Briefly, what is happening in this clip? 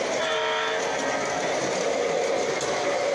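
MTH Rail King O-gauge Union Pacific E-8 diesel pair running along shelf track: a steady, loud rumble of wheels and motors on the rails.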